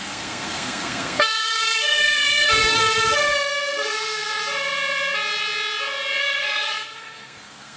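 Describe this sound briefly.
Vehicle engine and road noise.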